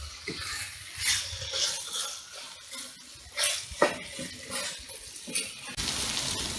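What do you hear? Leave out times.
Liver pieces sizzling in oil in a frying pan while a spatula stirs them, with scattered clicks and scrapes of the spatula against the pan.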